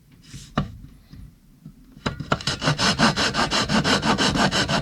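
Small fine-toothed Japanese pull saw cutting into a wooden dowel with rapid, even short strokes, starting about two seconds in. A single light knock comes just under a second in.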